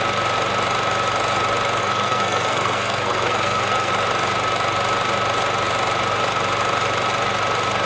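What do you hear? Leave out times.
Steady machine-like hum with a constant high whine over even hiss. It does not change: the running noise of a film-transfer setup laid under silent home-movie footage.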